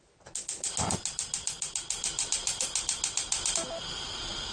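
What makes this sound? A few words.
gas stove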